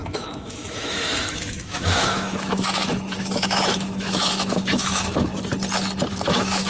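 Hands tearing the skin and flesh of soaked dried cod apart, a quiet wet crackling and tearing that grows busier about two seconds in. A faint steady hum joins at about the same point.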